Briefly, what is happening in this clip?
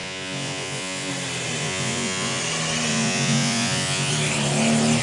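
Turbocharged diesel engine of a John Deere Pro Stock pulling tractor running at full throttle under heavy load as it drags the weight-transfer sled down the track, growing steadily louder as it comes closer.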